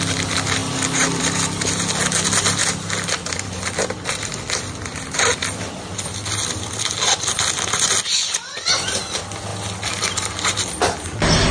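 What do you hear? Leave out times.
Handling of a Matador FreeRain32 packable nylon backpack: the fabric rustling and strap buckles and webbing clicking, in scattered sharp clicks.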